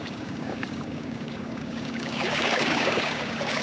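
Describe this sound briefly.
Small sea waves lapping and washing over barnacle-covered rocks at the shoreline.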